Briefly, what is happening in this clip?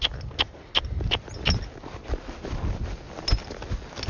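Horse trotting under a rider.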